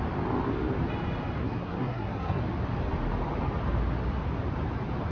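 Steady downtown street traffic: a continuous low rumble of cars running along the street below.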